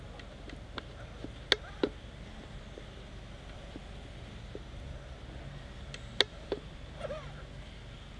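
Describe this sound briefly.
Small electric motor of an RC rock crawler whining and wavering in pitch as the throttle changes, while the truck crawls up a wooden pallet obstacle.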